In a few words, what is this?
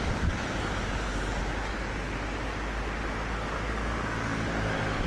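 wind and rain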